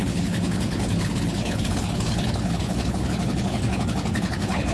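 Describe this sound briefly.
A classic car's engine running with a steady low drone as the car rolls slowly past, over people talking.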